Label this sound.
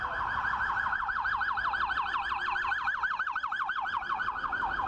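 police siren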